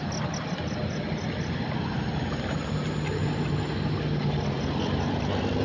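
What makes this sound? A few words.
engine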